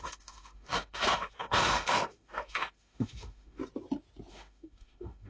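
Crackling and rustling of a paper page being torn out of an old book: several sharp cracks and short rips, with a soft thump near the end.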